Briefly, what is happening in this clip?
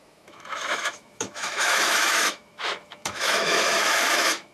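Fine rasp grater filing down the rim of a baked tart shell: a long series of dry rasping strokes, some short and some longer, with brief pauses between them. A few faint clicks come first.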